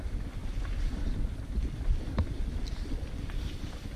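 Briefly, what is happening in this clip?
Wind buffeting the microphone and tyre rumble from a mountain bike riding down a dirt trail, with scattered clicks and rattles from the bike.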